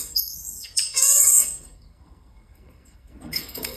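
Marmoset giving short high-pitched chirps and a brief warbling trill in two bursts in the first two seconds, with a sharp click about a second in. The last moments bring a few faint high calls.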